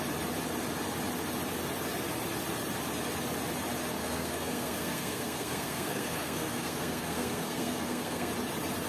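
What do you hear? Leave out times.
An engine running steadily with a constant drone, no change in pitch or level.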